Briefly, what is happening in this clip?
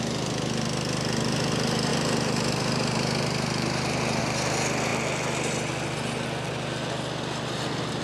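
About 25-horsepower Ariens riding lawn tractor engine running steadily while it mows.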